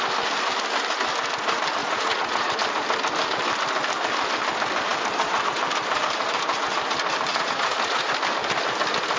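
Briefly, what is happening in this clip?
Concrete mixer drum turning, with a loud, steady, dense clatter of rapid rattling impacts and no let-up.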